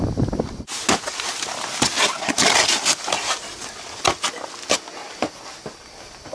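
Low rumble on the microphone for about a second, then an abrupt break, followed by irregular scuffs, clicks and knocks of feet and hands on granite boulders as someone clambers over the rocks, with the camera being handled.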